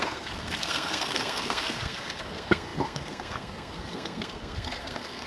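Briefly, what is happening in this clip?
Sea waves washing against coastal rocks, with wind buffeting the microphone.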